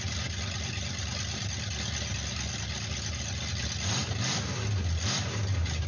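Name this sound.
truck engine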